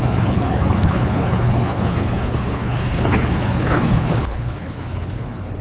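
Steady low rumble of wind and surf at the shore. About four and a half seconds in it cuts to a quieter outdoor background.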